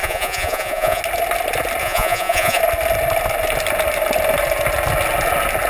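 Muffled underwater sound through a GoPro housing: a steady hum with scattered faint clicks.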